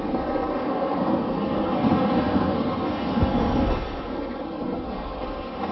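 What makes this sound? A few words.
surf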